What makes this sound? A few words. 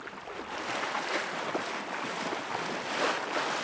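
water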